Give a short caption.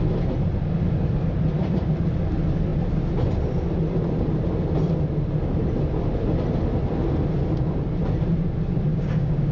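KiHa 187 series diesel railcar running at speed: a steady diesel engine drone with scattered clicks from the rails.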